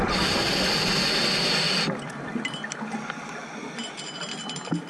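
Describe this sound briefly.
Scuba diver breathing through a regulator underwater.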